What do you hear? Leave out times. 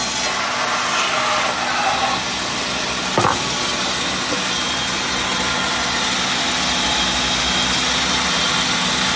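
Griggio BS-740 RS3 band resaw running steadily, its band blade cutting a wooden beam pushed through by the roller power feeder.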